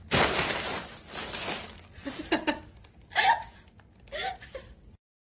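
Plastic bag and snack wrappers crinkling loudly as a cat rummages in them, followed by a few short voice-like sounds.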